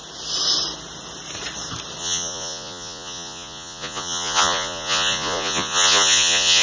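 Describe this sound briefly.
A cardboard LP jacket and paper insert being handled, with papery rustling and light taps.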